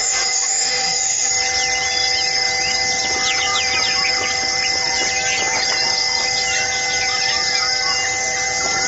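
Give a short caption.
Outdoor forest ambience.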